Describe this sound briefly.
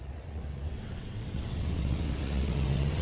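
A motor vehicle driving past on the street.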